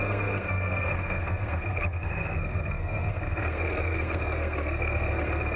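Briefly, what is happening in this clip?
A slingshot spec modified race car's engine running hard at racing speed, heard on board, its revs dropping and rising again in a repeating cycle as the car goes into and out of the turns of a dirt oval. A steady high whine and rushing noise run under the engine throughout.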